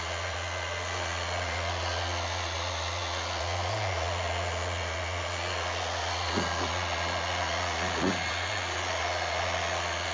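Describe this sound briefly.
A few handling knocks and clicks.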